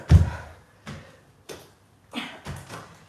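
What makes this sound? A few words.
dumbbell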